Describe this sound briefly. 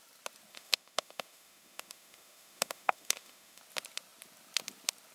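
Wood campfire crackling, with frequent irregular sharp pops and snaps over a soft hiss of burning logs.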